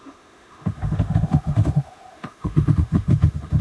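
Computer keyboard typing in two quick runs of keystrokes, with a short pause about two seconds in.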